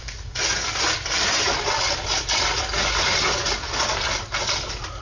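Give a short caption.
Crinkly plastic snack-chip bag being handled.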